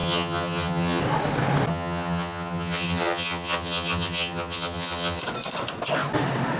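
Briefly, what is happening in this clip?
Metal spanner clicking and clinking on the bolts of a motorcycle's front fork as it is being undone.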